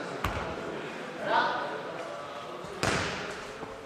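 Footnet ball bouncing once on the wooden sports-hall floor about half a second in, then struck much harder about three seconds in, each hit echoing in the hall.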